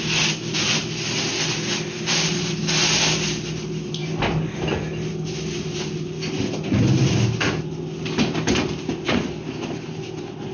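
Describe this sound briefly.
Rustling and light knocks of household items being handled at a kitchen counter and refrigerator.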